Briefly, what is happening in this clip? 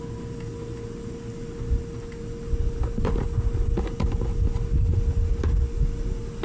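Seasoning containers being handled while a fish is seasoned: a single click early.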